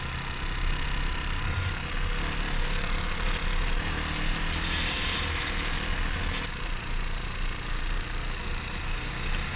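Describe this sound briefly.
Kawasaki KLR dual-sport motorcycle's single-cylinder engine running steadily at riding speed on a gravel road, heard close from a camera mounted on the bike.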